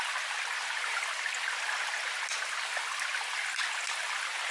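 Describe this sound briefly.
A flint flake struck against a traditional steel fire striker: about a dozen sharp clicks at irregular intervals, in three spells, each strike throwing sparks onto char cloth to catch an ember. A small stream trickles steadily underneath.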